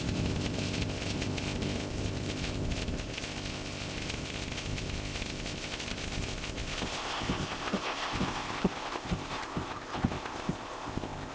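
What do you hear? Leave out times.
A low, steady rumble.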